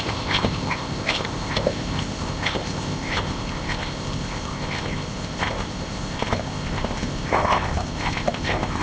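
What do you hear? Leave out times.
Small waves lapping and splashing against an aluminium fishing boat's hull over a steady low hum.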